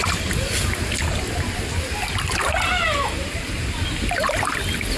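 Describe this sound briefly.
Intermittent splashes and wet slaps of a hooked fish thrashing in shallow pond water.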